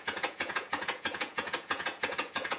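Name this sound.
air engine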